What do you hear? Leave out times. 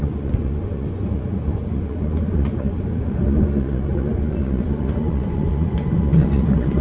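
Electric S-Bahn commuter train running, heard from inside the carriage: a steady rumble of wheels on rail with scattered clicks over joints.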